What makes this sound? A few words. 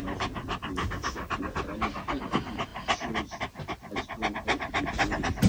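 dog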